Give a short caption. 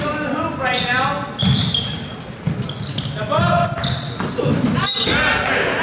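Crowd voices in a large gym, with a basketball bouncing on the hardwood floor.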